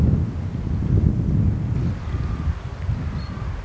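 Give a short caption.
Gusty wind buffeting the camcorder microphone.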